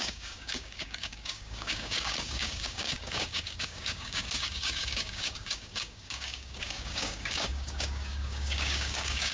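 Shovels scraping and chopping through a dry sand, gravel and cement mix on the ground, shaping it into a ring for mixing concrete: a quick, irregular run of gritty scrapes and clicks.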